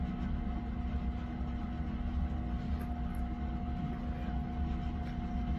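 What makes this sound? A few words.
machine hum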